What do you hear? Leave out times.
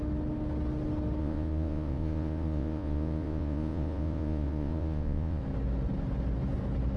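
Volvo B7TL double-decker bus's engine cooling fan whining steadily (the 'hoover' noise), over engine and road rumble heard from inside the bus.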